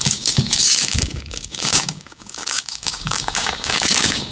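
Foil wrapper of a 2017 Select Footy Stars trading-card pack being torn open and crinkled as the cards are pulled out: a run of crackling, rustling bursts, the loudest about a second in, stopping just before the end.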